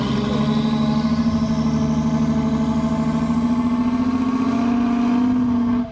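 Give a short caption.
Diesel engine of a six-wheel-drive trial truck working hard at high revs under full load up a steep climb, pouring black smoke.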